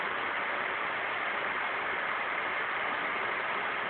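Steady, even hiss with no distinct events: the background noise of an outdoor night recording.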